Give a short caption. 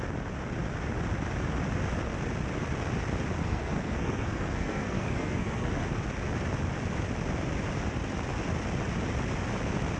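Steady driving noise of a car on a gravel road: tyre rumble on the gravel and wind buffeting the microphone, with no distinct engine note standing out.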